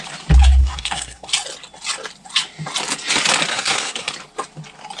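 Crinkling of a bag of ketchup chips and the crisp crunching of chips being chewed, with a dull thump about half a second in as the loudest sound.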